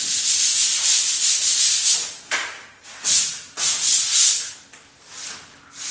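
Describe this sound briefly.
Hand sanding of dried putty on gypsum board walls and ceiling.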